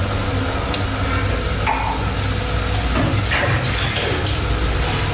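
A few light clinks and knocks of kitchen utensils against a cooking pot, over a steady low hum.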